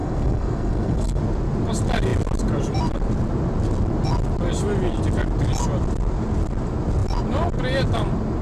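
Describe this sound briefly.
Steady loud road and wind rumble of a car at motorway speed, heard inside the cabin, with scattered small clicks and knocks.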